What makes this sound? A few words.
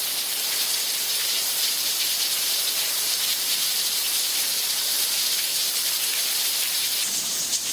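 hiss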